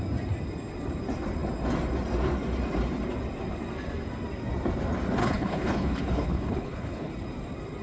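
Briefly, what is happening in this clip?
Alstom Citadis tram rolling slowly past close by on grooved street rails: a steady low rumble of wheels and running gear, with a few sharp clacks from the wheels.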